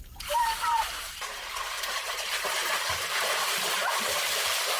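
Water splashing and churning as a person jumps into a small pool and swims through it; the splashing runs steadily and grows louder about halfway through.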